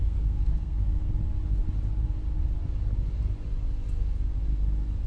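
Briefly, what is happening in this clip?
A vehicle's engine running steadily while driving along, with a heavy low rumble.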